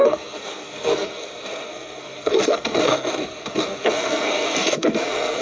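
Spirit-box radio sweeping through stations: a steady hiss of static broken by brief snatches of broadcast sound, each cut off a fraction of a second later.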